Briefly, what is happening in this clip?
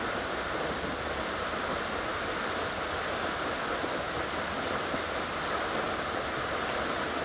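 A steady, even rushing noise with no pitch or rhythm.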